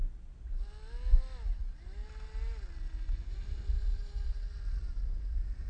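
Radio-controlled ice boat's motor and propeller whining, the pitch rising and dropping twice, then holding steady until it stops about five seconds in. Wind rumbles on the microphone throughout.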